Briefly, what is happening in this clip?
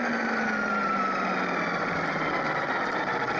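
Brushless electric motor and drivetrain of a Traxxas Rustler VXL RC truck whining, heard from on board.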